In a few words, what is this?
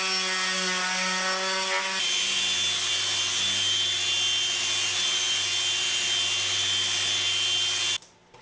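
orbital sander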